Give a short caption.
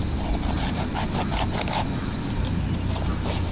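Large curved blade working through the thick, knobbly rind of a whole jackfruit, giving scattered crunching knocks as it is pushed and levered along the cut.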